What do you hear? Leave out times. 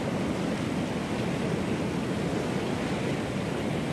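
Snowmelt-swollen mountain river rushing over rocks as whitewater, a loud and steady noise.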